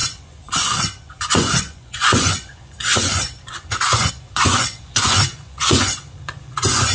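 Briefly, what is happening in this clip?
Cleaver chopping green bell pepper on a wooden cutting board.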